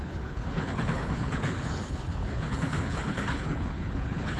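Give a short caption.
Freight train of autorack cars rolling past close by: a steady low rumble with steel wheels clacking over the track in a repeating rhythm.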